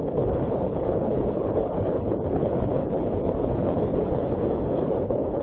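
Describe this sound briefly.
Nissan Qashqai driving slowly on a gravel dirt track: a steady rumble of tyres on loose stones mixed with wind on the microphone, with a few faint ticks of stones.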